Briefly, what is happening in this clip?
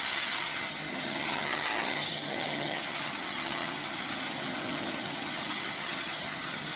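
Dustless (wet abrasive) blasting nozzle running continuously against rusty steel: a loud, steady hiss of compressed air, water and abrasive with a thin steady whistle in it. It swells briefly a few times as the nozzle moves across the metal.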